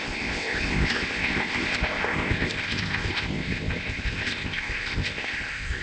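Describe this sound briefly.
Mountain bike rolling downhill on a dirt trail: wind rushing over the bike-mounted microphone and tyres rumbling over the ground, with scattered sharp clicks and rattles from the bike.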